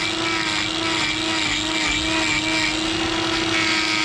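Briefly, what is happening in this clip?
Hand-held angle grinder grinding a cow's hoof.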